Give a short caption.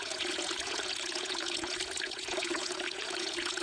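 Water pouring in a steady stream from a spout into a temple's stone water trough (sugwak), splashing continuously into the basin.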